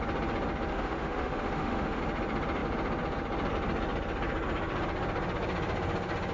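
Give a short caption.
Diesel-electric locomotive idling steadily at close range: a heavy, even engine rumble with a thin steady whine over it.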